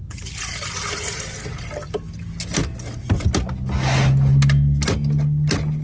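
Water being poured out of a partly frozen water container, with several sharp clicks and knocks as the container is handled, over a steady low hum.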